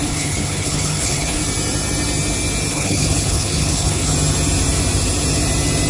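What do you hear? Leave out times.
Samsung front-loading washing machine with its drum speeding up into a spin.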